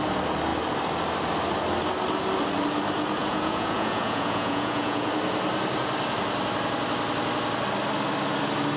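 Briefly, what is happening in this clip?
Mercedes-Benz OM471 inline-six diesel power unit running steadily.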